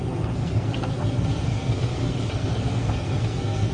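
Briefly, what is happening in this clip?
French fries frying in a deep pot of hot cooking oil, a light sizzle with scattered small crackles, over a steady low hum that is the loudest sound.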